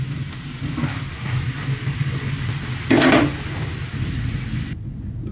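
Shredded cabbage and egg sizzling in a nonstick wok as they are stirred with a spatula, with one short, loud clatter about three seconds in. The sizzle cuts off suddenly near the end.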